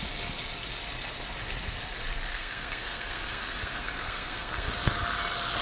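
Veal saltimbocca frying prosciutto-side down in hot butter in a nonstick pan: a faint, steady sizzle. About five seconds in there is a light tap and the sizzle grows a little louder as a second slice goes into the pan.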